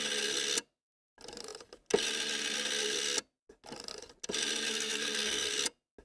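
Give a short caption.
Rotary telephone dial being turned and whirring back digit after digit as a number is dialed.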